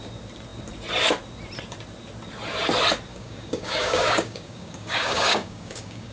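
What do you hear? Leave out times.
Cardboard card boxes sliding and scraping across a table and against each other as they are moved and restacked.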